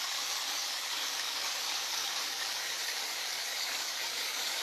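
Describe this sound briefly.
Flour-dredged chicken pieces deep-frying in a pot of hot oil: a steady sizzling, bubbling hiss.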